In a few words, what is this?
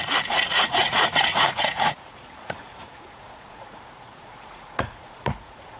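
bow saw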